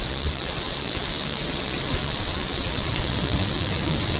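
Heavy rain pouring down steadily, a constant even hiss of falling water.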